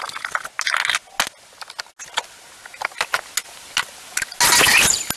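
Wooden boards being handled: scattered light knocks and clicks of wood on wood, a short scrape about half a second in, and two louder scraping rushes near the end.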